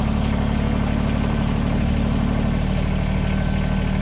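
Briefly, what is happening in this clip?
Kubota BX2380 sub-compact tractor's three-cylinder diesel engine running steadily at low throttle.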